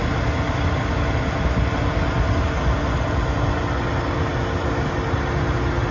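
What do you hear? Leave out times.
John Deere S780 combine's diesel engine running steadily.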